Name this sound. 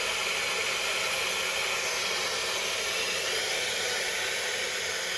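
radio static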